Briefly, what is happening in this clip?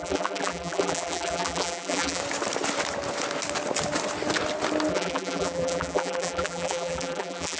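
Two people running through woodland: quick, uneven footfalls on leaf litter, with twigs cracking underfoot.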